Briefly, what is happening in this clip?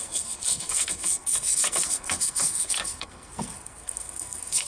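Hand brush scrubbing a foam-covered engine bay, in runs of quick rasping strokes with short pauses.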